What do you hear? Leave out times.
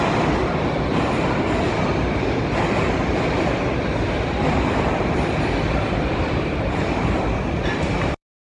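Metro train accelerating with a rising motor whine over a steady rumble, heard from the station escalator.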